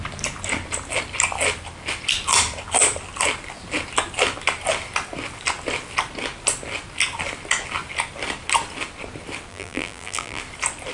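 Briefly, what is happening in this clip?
Close-up eating sounds of a person eating rice and vegetable curry by hand.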